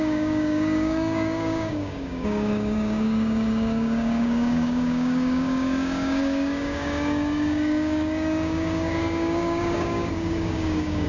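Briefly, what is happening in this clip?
Ford Capri race car's V6 engine under hard acceleration, heard from inside the cockpit.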